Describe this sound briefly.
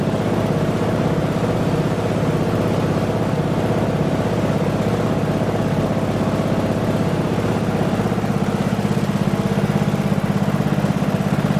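Briggs & Stratton 16 HP cast-iron single-cylinder L-head engine running steadily on its test run after a fresh overhaul.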